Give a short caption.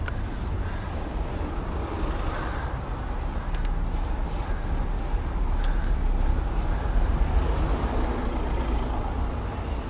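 Steady low rumble of car engines and road noise in a slow city traffic jam, heard close up from a bicycle passing between lanes of cars.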